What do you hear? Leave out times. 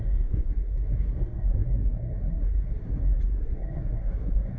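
Steady rumble of a car's engine and tyres on the road, heard from inside the cabin while driving.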